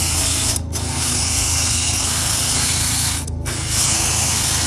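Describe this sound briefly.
Airbrush spraying a coat of grey surfacer primer onto a small model part: a hiss in long bursts, with a low hum under it, broken by short pauses as the trigger is released.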